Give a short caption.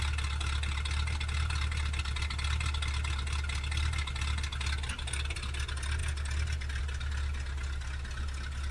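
1979 Ford Bronco's V8 engine idling steadily, warming up after a cold start in the snow. A few short knocks.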